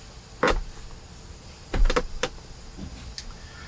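Four short knocks or clicks over a quiet background: one about half a second in, then three close together around two seconds in, the first of those with a dull low thump.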